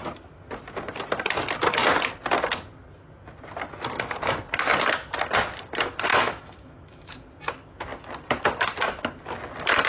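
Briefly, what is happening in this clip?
Plastic toy train track pieces clicking and clattering against each other and the plastic packaging tray as they are handled. The clicks come in five spells of rapid clatter with quieter pauses between.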